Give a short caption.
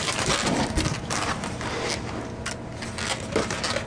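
Inflated latex modeling balloons (260s) being handled and twisted: rubbing of latex against latex and hands, with scattered short clicks.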